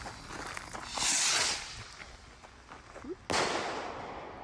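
Consumer aerial fireworks: a loud hissing rush as a shot lifts off about a second in, then a sudden loud bang at about three and a half seconds with a trailing rush as the shell bursts, and another sharp bang near the end.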